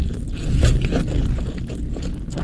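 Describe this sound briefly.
Close-miked eating sounds: biting and chewing spicy shredded chicken, beef-tendon satay and rice, with many sharp wet clicks and scrapes.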